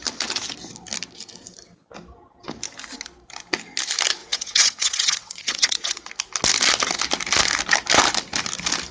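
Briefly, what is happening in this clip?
Foil wrappers of football trading-card packs being torn open and crinkled by hand, in three stretches of crackling with short pauses between them.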